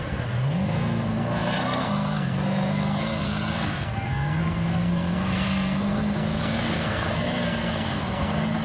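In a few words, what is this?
truck engine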